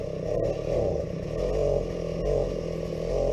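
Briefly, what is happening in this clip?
Earthquake MC43 mini tiller's two-stroke engine being pull-started by its recoil rope.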